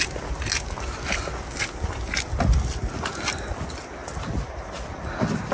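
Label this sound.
footsteps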